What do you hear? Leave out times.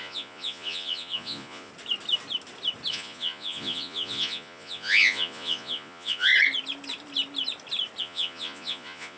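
Several ducklings peeping.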